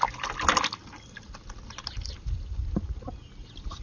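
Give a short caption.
Water from a garden hose running and splashing into a bucket, with irregular scuffing.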